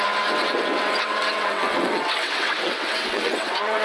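Ford Fiesta rally car's engine heard from inside the cabin, running hard at high revs. About two seconds in the engine note dips briefly, then climbs steadily again.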